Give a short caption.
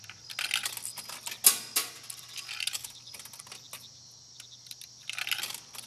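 Outdoor nature ambience.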